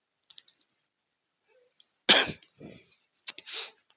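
A person coughing: one sharp cough about two seconds in, a weaker second cough just after, then a short breath.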